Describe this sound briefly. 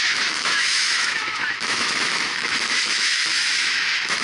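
Fireworks display: a dense, continuous crackling of many small pops from bursting shells and crackle stars, with no pause.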